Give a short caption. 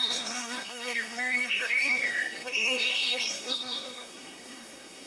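A bumblebee buzzing in flight.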